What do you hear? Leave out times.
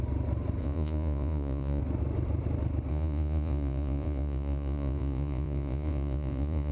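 Trail motorcycle running steadily under way on a rough dirt track, a continuous low rumble with clatter from the bumpy ground.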